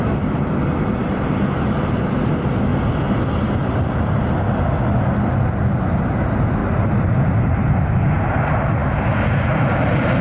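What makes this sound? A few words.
jet engine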